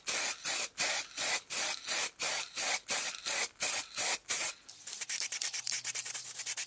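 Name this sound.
spray paint can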